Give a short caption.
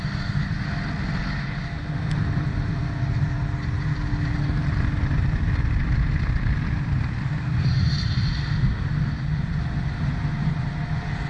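Jet ski engine running steadily at cruising speed of around 60 km/h, with water and rushing-air noise.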